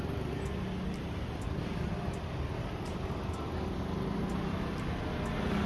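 Slow, close road traffic: a large bus's diesel engine running as it creeps across a level crossing, among cars and motorcycles, steady throughout.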